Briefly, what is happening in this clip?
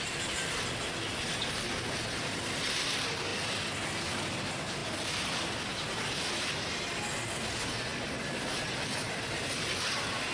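Double-stack intermodal freight train's container well cars rolling past close by: a steady, loud rumble of steel wheels on rail.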